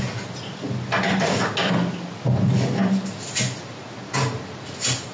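Scattered short clicks and knocks, about seven over five seconds, as a kitchen oven is switched on and lit.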